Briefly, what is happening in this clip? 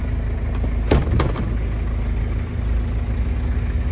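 Mazda Bongo truck's 2.2-litre R2 four-cylinder diesel idling steadily.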